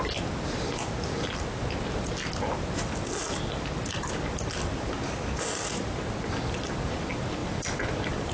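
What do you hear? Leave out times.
Close-miked bites and chewing of an ice cream bar, with short wet mouth clicks and smacks scattered between them.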